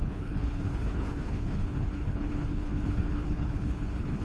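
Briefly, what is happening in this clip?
Snowmobile engine running at a steady trail-cruising speed under the rumble of the track and wind.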